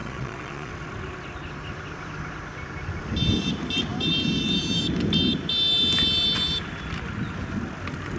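Approaching EMD diesel locomotive: a low engine rumble, then a run of horn blasts starting about three seconds in, several short toots followed by a longer blast.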